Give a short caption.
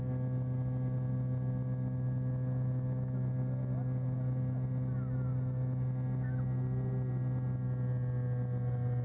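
McDonnell Douglas MD-83's rear-mounted Pratt & Whitney JT8D turbofans at takeoff power as the airliner lifts off and climbs, heard inside the cabin. It is a loud, steady drone with several steady tones.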